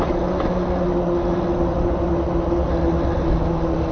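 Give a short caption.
E-bike on VeeMoto e-Huntsman tyres rolling along at a steady speed: a steady hum from the tyres and motor over a low rumble of wind on the microphone.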